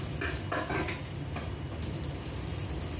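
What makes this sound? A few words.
spatula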